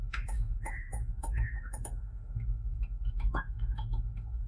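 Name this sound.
computer mouse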